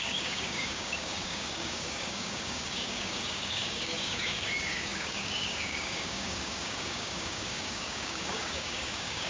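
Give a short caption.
Outdoor ambience of many small birds chirping and singing, with short calls overlapping continuously, over a steady low background noise.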